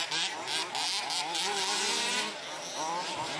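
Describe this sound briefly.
Several radio-controlled 2WD off-road buggies racing, their motors whining in overlapping pitches that rise and fall with the throttle.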